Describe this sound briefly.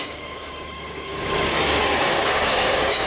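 Train wheels squealing.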